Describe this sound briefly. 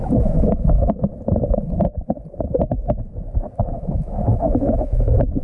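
Muffled underwater sound heard through a waterproof camera housing: a continuous low rumble of moving water, broken by many sharp clicks and crackles.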